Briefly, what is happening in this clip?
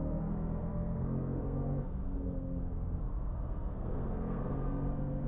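Ford Mustang's engine heard from inside the cabin while lapping a track at speed, its pitch climbing under acceleration and dropping back several times as the driver shifts and lifts for corners, over steady road and wind noise.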